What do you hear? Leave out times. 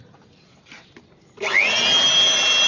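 Battery-powered handheld cleaning machine's electric motor clearing dirt from a car's floor.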